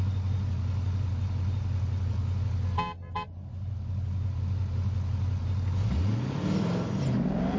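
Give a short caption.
Corvette Z06's 7.0-litre LS7 V8 with aftermarket headers and exhaust, idling at the line.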